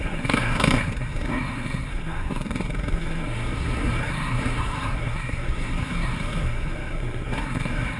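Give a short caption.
KTM dirt bike engine running as the bike is ridden along a rough dirt trail, heard from a helmet-mounted camera, with the rattle of the ride over the ground.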